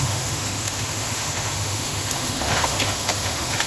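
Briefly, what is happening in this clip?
Chopped onions in butter sizzling steadily in a frying pan, with flour just sprinkled over them.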